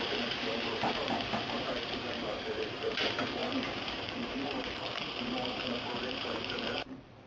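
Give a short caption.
Eggs with tomato, spinach, hot dog and salami sizzling in a frying pan while a wooden spatula stirs and scrapes them, with frequent irregular scraping clicks against the pan and one sharper tap late on.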